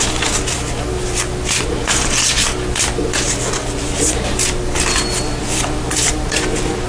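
A deck of oracle cards being shuffled by hand: a faint, irregular run of soft card snaps and riffles.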